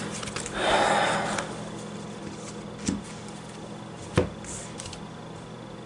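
Yu-Gi-Oh! trading cards being handled: a longer rustle of cards sliding against each other about half a second in, then a few soft isolated taps as single cards are set down on a playmat.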